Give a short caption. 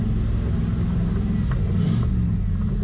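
Jeep Wrangler's engine running with a steady low rumble as it crawls over a rocky trail, with scattered knocks and clunks from the tyres and chassis on the rocks.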